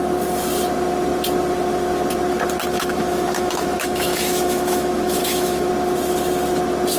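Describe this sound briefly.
Dry wheat berries scooped and poured into a glass measuring cup, rattling and clicking in short spills, with the clack of plastic storage-container lids.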